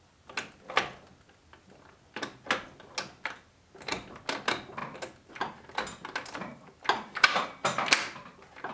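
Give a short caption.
Home-made gear shift linkage, built from car axle stabilizer rods with ball joints, being worked through the gears: a run of irregular clicks and clacks.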